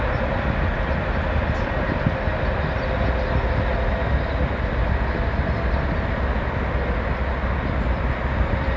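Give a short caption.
Steady rumble of distant vehicles.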